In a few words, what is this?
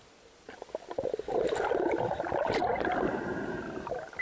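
metal detector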